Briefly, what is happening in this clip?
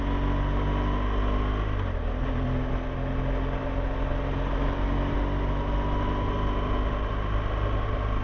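BMW R1200GS Adventure's boxer-twin engine running under way, heard through a helmet microphone together with a steady rumble of wind and road.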